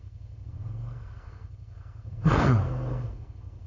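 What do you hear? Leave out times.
Kymco AK550 maxi-scooter's parallel-twin engine running at low road speed, its low note swelling and easing a few times.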